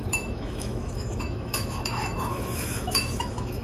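Forks clinking against ceramic bowls as several people eat noodles: a handful of short, sharp clinks that ring briefly, spread through the moment.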